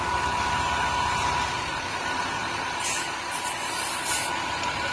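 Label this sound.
truck engine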